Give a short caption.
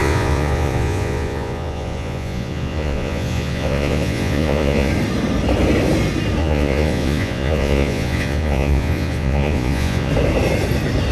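Horn of a CN GE ES44 locomotive sounding with the heavy rumble of the lead diesels.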